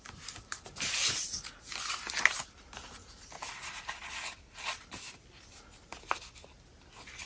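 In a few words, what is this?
paper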